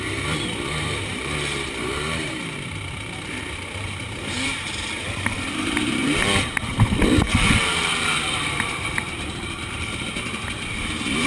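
Enduro motorcycle engine revved in short blips, the pitch rising and falling, with a stronger rise in revs partway through and a few sharp knocks.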